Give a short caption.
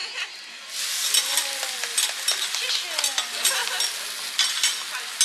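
Food sizzling on a hot iron teppan griddle while metal spatulas scrape and tap against the plate in quick clicks.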